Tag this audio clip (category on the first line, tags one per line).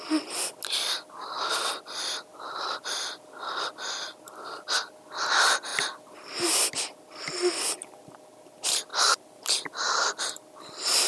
Sound effects > Human sounds and actions
female
female-voice
italian
masturbation
vocal